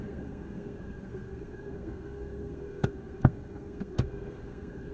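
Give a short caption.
Freight train rolling past a grade crossing, heard from inside a stopped car.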